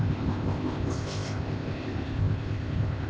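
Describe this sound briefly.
Double-stack intermodal well cars rolling past: a steady, heavy rumble of steel wheels on rail, with a few sharp clicks from wheels passing over the rail.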